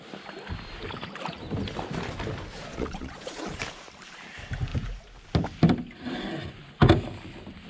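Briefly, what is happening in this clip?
Canoe being handled and launched in shallow water off a pebble shore: an irregular run of knocks, crunches and splashes from footsteps on wet stones and the hull against the rocks.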